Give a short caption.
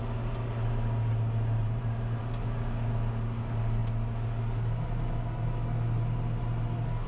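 John Deere 6140M tractor's diesel engine running steadily under load while pulling a field cultivator, heard from inside the cab as an even, low drone.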